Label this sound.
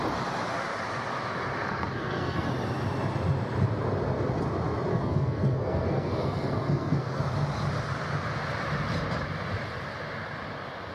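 tram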